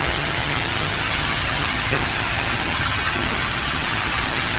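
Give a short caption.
Steady rush of falling water with a low wind rumble on the microphone.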